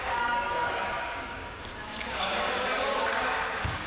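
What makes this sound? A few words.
ball bounce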